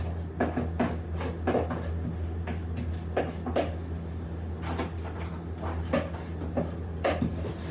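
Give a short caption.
Spatula scraping and knocking against a mixing bowl as potato salad is scooped out into a serving bowl: a dozen or so irregular short knocks and scrapes.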